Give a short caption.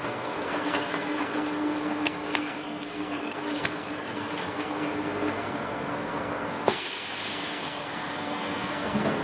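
Automatic wooden spoon hot pressing machine running: a steady motor hum under frequent irregular clicks and clatter of wooden spoons moving through the feeder, with three short bursts of hissing.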